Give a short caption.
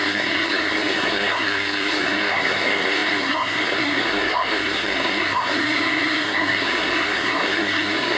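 Shortwave radio receiving the WWV time signal on 15 MHz.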